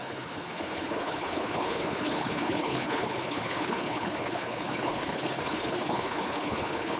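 1989 Ford F-250 pickup engine idling steadily under the open hood, with the AC set to high, while the air-conditioning system is being charged.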